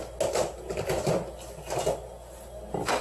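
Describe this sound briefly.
Irregular sharp clicks and short plastic-like rustles of hands handling a plate of sliced sea bass sashimi.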